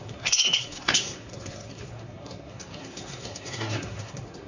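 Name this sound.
budgerigar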